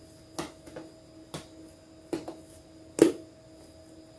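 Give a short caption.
A few soft taps and knocks from handling dough and a plastic bench scraper on a table.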